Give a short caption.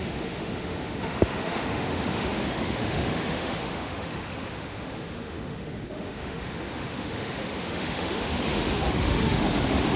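Ocean surf breaking and washing up a sandy beach, a steady rushing wash with wind buffeting the microphone.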